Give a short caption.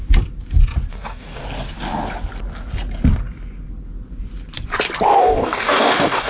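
A man gasping and blowing out hard breaths in freezing air as he gets into a hot tub.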